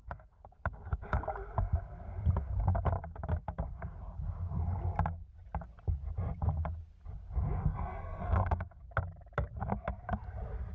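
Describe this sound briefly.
Water sloshing and splashing around a half-submerged camera as a swimmer moves at the surface, with heavy low water noise and many sharp splashes throughout.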